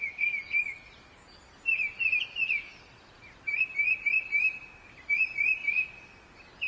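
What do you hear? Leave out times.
Northern mockingbird singing: a string of short phrases, each a quick run of repeated, similar notes, with brief pauses between phrases, over a steady faint background hiss.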